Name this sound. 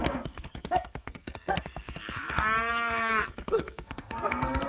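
cow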